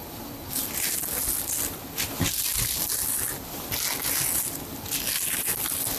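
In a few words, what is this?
plastic wrap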